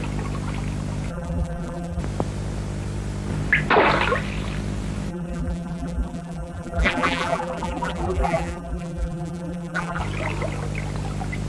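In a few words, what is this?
water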